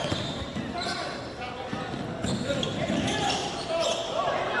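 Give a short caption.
Basketball game sound in a large gym: a ball dribbling on the hardwood court amid indistinct voices of players, bench and spectators, with short sharp knocks and footfalls from play.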